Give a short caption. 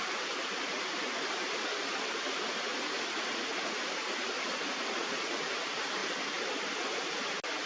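Small waterfall spilling over a rubber weir: a steady, even rush of falling water.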